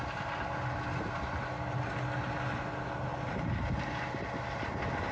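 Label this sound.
farm machinery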